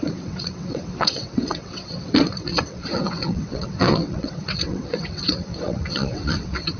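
Slate pencil being bitten and chewed: sharp crunching snaps among gritty chewing, the loudest bite nearly two and a half seconds in and another strong one about halfway through.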